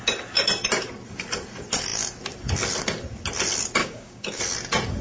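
Socket ratchet wrench clicking in short runs of strokes as it runs the tie-rod nuts of a waterjet intensifier down snug against the end bells, before they are torqued.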